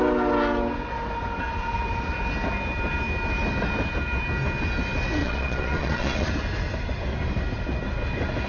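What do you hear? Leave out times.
A Canadian Pacific freight train passing close by, led by a GE ES44AC diesel locomotive.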